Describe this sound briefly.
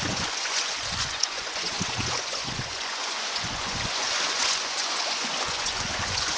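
Seawater splashing and lapping against a sea kayak's hull as it is paddled, with wind buffeting the microphone and a few faint seabird calls from the cliffs.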